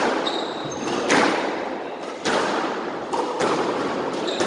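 Squash rally: racket strikes and the ball cracking off the court walls about once a second, each hit ringing in the enclosed court's echo. Short sneaker squeaks on the hardwood floor come in between.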